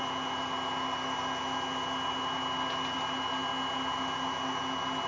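A steady background hum with a thin, constant high whine and a faint, even low pulsing, like a small machine or electrical equipment running. There are no distinct events.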